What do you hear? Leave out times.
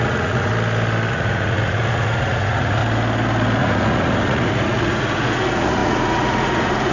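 Orange Kubota compact tractor's diesel engine running steadily while it pulls an implement through wet field stubble.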